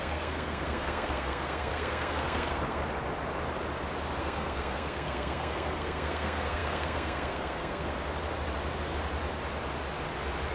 頭城鎮外澳里, Yilan County - In the beach
Hot weather, In the beach, Sound of the waves, There are boats on the distant sea
Zoom H6 MS+ Rode NT4